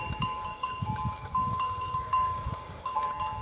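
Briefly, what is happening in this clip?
Bells on a pair of plough bulls ringing as the animals walk: a steady, uneven chain of clear notes at two close pitches, with soft low thumps underneath.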